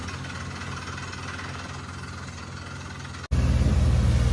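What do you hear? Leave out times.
Water-well drilling rig running steadily while boring deeper through rock, a low engine hum under a steady noisy haze.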